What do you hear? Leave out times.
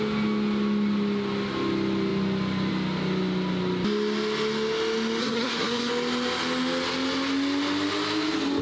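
Turbocharged engine of a Mk2 VW Golf running on a chassis dyno under ECU tuning.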